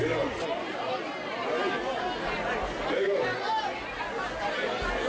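Many people talking at once in a crowded room, a loud jumble of overlapping voices. Low bass thumps are heard at the start and once more near the end.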